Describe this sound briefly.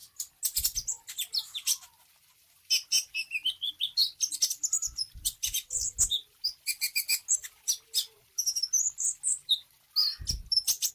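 A caged male sunbird singing hard: rapid runs of high, sharp chirps and twittering notes with many clicky notes, broken by brief pauses. A few low thumps are mixed in.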